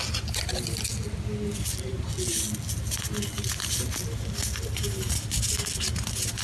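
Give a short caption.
Paper sugar packets being handled, torn open and crinkled over a coffee cup.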